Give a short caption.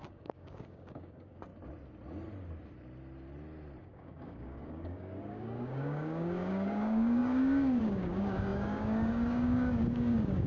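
Yamaha 600cc motorcycle engine pulling away and accelerating.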